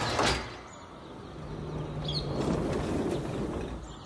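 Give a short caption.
A heavy iron gate being dragged open.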